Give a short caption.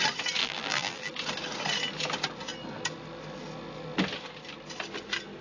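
Loose rock and gravel mucked by hand at the bottom of a mine shaft and loaded into a steel bucket: irregular clusters of clattering knocks and clinks, over a steady hum.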